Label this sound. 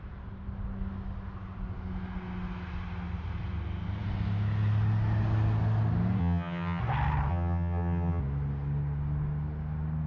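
car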